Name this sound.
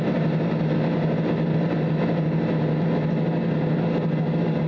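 boat engine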